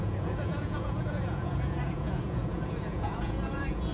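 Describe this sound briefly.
Butter and vegetables sizzling on a large flat iron griddle.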